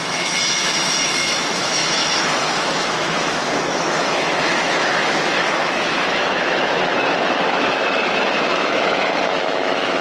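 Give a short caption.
RAAF F/A-18 Hornet's twin jet engines whining as it rolls out along the runway after landing, with several high steady tones growing louder.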